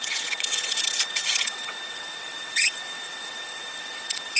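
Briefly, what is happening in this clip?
Scratching and scraping of small hand work on a hot-glued, heat-shrunk audio jack plug as the excess glue is picked and trimmed off.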